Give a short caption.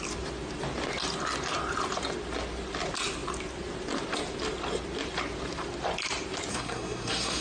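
Eating sounds of seafood: chewing and biting shrimp and pulling apart shellfish in a wet sauce, with many sharp, wet clicks and crunches.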